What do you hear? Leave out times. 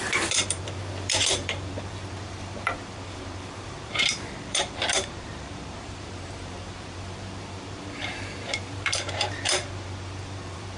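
Metal clinks and clanks from wrenches working the nut of a steel harmonic balancer installer as it presses the damper pulley onto the crankshaft of a Ford 300 straight six. The clinks come in short clusters.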